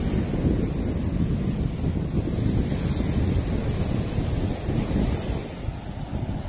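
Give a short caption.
Small ocean waves breaking and washing up the sand at the water's edge, with wind buffeting the microphone as a steady low rumble.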